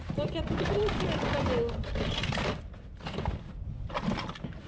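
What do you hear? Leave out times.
Plastic toys clattering and rustling against each other and against a cardboard box as hands rummage through it, in two busy bouts separated by a short pause.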